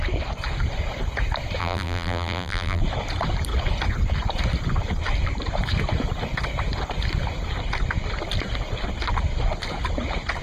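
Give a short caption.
Water splashing and lapping along a racing kayak's hull as it is paddled, in many small irregular ticks and spatters, over a low wind rumble on the microphone.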